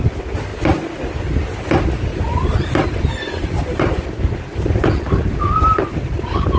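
Chef's knife slicing peeled patola (luffa gourd) into rounds, each cut ending in a sharp knock of the blade on the cutting board, steadily about once a second.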